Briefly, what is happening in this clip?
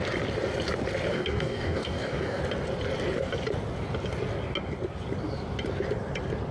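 Chicken sizzling in hot oil in a stainless-steel billy pot, with a spatula scraping and clicking against the pot at irregular intervals as it is stirred to brown.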